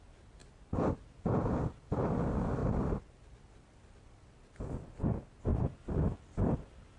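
Axe body spray sprayed from its aerosol can into a flame, igniting in bursts of fire. There are three longer bursts, the last about a second long, then five short puffs in quick succession.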